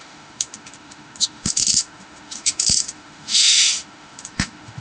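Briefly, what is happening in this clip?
Small plastic LEGO-compatible bricks being handled and pressed together.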